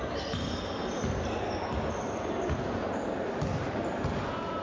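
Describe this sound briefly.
Sneakers squeaking on a hardwood basketball court in many short high chirps, with the ball dribbled in low thuds and voices of players and spectators filling the gym hall.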